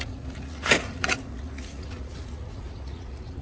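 Plastic fish basket being unlatched and its lid opened: a few short plastic clatters and rattles, the loudest about a second in, over a steady low rumble.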